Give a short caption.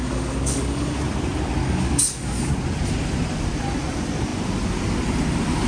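Busy city street ambience: a steady low rumble of road traffic with indistinct voices mixed in.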